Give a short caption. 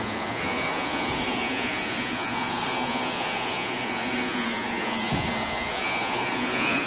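Upright vacuum cleaner running steadily as it is pushed back and forth over carpet, its motor pitch shifting slightly up and down with the strokes. A few short thumps sound at intervals.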